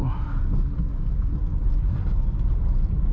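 Steady low rumble of a manual Honda car's engine and tyres heard inside the cabin, the car creeping slowly up a slight incline on half clutch with a little throttle.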